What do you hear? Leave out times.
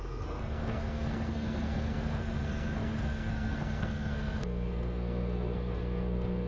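BMW R 18's 1802 cc boxer twin running at steady revs.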